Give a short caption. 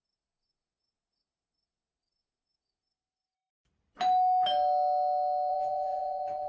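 Complete silence.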